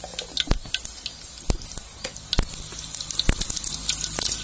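Mustard seeds popping in hot oil in an aluminium kadai: irregular sharp pops over a hissing sizzle, the loudest coming about once a second.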